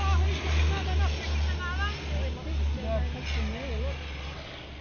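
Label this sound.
engine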